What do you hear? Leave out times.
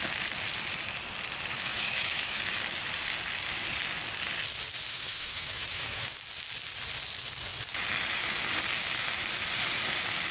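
Pork sizzling on a grill over a wood campfire: a steady hiss that changes level abruptly at a few cuts.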